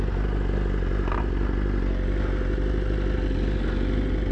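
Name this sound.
motorcycle engine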